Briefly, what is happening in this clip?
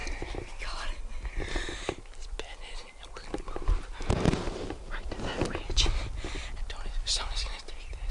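Hushed whispering between people, breathy and unvoiced, over a steady low rumble on the microphone.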